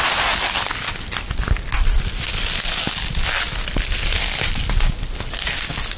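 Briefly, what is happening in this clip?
A roll of soft white paper rubbed, scratched and squeezed with the fingertips right at the microphones.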